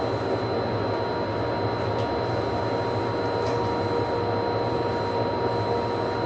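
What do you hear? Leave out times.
Steady mechanical drone of a running motor, a constant whir with a low hum and a thin high whine that does not change.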